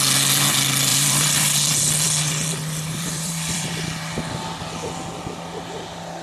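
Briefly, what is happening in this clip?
The 250cc Moki five-cylinder radial engine of a large-scale RC P-47 model runs at high throttle, turning a four-bladed propeller.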